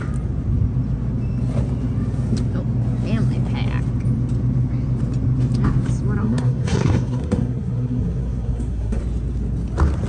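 A cardboard box of frozen breakfast sandwiches is slid and pulled off a freezer's wire shelf, with a sharp bump about seven seconds in. Under it are a steady low hum and faint voices.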